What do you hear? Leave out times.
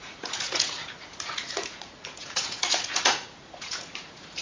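Two Bolognese dogs playing rough-and-tumble. Their claws click and scrabble irregularly on a hardwood parquet floor, with the dogs' own vocal sounds now and then.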